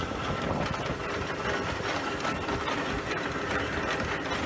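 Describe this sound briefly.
Tractor engine running with the dense mechanical clatter of a PTO-driven Gramegna crankshaft spading machine as its spades dig in and throw soil back. A steady high whine sits over the clatter.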